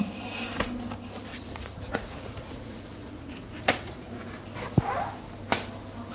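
Cloth rustling and handling noise as a person's legs are moved and lifted on an exercise mat, with scattered sharp clicks and taps.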